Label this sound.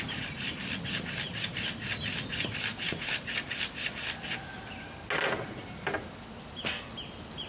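woodworking tool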